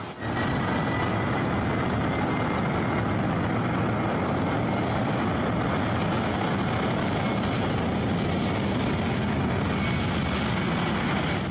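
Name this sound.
jet engine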